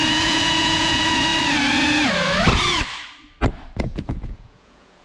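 GEPRC CineLog35 cinewhoop FPV drone's brushless motors and propellers whining steadily at high pitch, dipping and then surging briefly before cutting off about two and a half seconds in. Several sharp knocks follow as the drone crashes and tumbles, then only a faint hiss.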